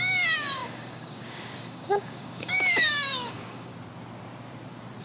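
A cat meows twice, about two and a half seconds apart; each meow is a high call that falls in pitch.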